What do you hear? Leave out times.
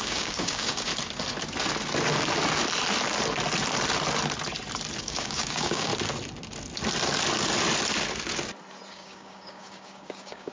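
Crinkling and rustling in irregular bursts, like packaging being crumpled and handled.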